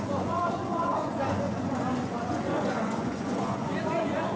dense travel movements on a platform of the main railway station - luggage transporter within people that rush to the train with their trolleys
international cityscapes - topographic field recordings and social ambiences